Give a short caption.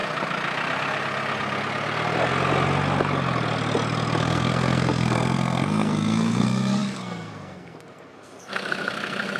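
Off-road 4x4 engine running.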